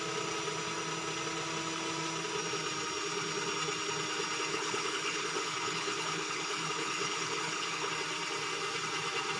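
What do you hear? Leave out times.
Black and Decker GC1800 18-volt cordless drill/driver running steadily under load while a metal drill bit bores through thick steel angle bar.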